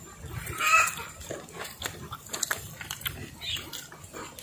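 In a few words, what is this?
chicken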